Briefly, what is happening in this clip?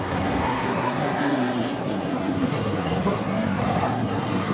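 Several speedway super saloons racing together, their V8 engines running at high revs without a break. The engine notes overlap and rise and fall in pitch as the cars go past and round the oval.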